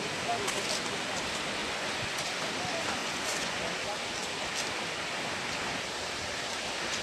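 Steady rushing of a tall waterfall pouring down a cliff face onto rock.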